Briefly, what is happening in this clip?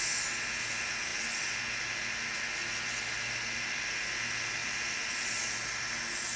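Pressure washer running steadily, its motor and pump humming under the hiss of the water jet hitting an air conditioner's condenser coil fins.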